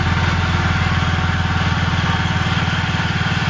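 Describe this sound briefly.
Small gasoline engine of a wheeled mini skid-steer loader running steadily at idle.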